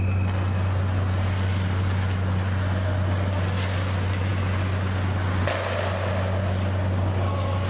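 Loud, steady low hum with an even hiss over it in an ice rink, with faint sounds of the hockey play under it.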